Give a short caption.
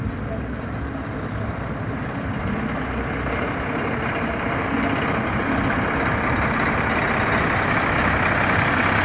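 Fire engines' diesel engines running as they drive slowly up the street past the camera.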